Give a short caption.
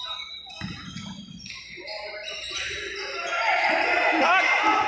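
A basketball game in play in a gymnasium: the ball bouncing on the hardwood court, shoes squeaking in quick high chirps, and players and spectators calling out, all echoing in the large hall.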